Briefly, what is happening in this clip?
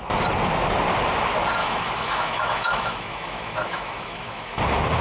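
Small metal clicks and clinks as a throttle cable end and its steel bracket on a tubular handle are handled and fitted.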